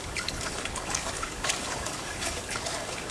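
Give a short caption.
Wind buffeting the microphone outdoors: an uneven noisy rush, strongest in the low end, with a few scattered sharp clicks.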